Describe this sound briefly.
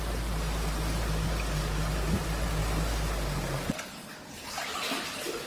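Wind buffeting the microphone on a moving boat, a loud low rumble over a steady motor hum.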